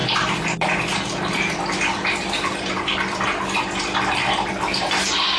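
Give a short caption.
Wet, irregular slurping and chewing of instant noodles by several people eating from bowls, over a steady low hum.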